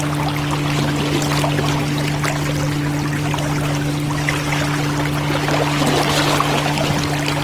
Audible signal Hurtigruten ship - Kirkenes, Norway - Audible signal Hurtigruten ship
Audible signal Hurtigruten ship.
Звуковой сигнал круизного лайнера компании Hurtigruten. Заходя в порт, судно подаёт звуковой сигнал, который громогласным эхом разноситься над фьордом. Это длинная запись (более 17 мин), начинается со звукового сигнала судна, затем идёт лёгкий плеск волн. Примерно на 5-й минуте до берега доходят большие волны от судна «Хуртигрутен». В течении 10 минут на берег накатывают волны, и к концу записи снова воцаряется штиль.
2 February 2016